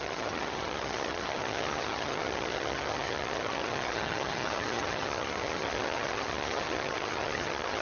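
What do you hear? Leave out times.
River water running, a steady even rush.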